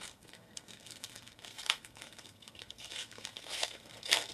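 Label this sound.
foil wrapper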